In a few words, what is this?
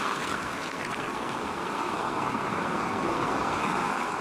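running water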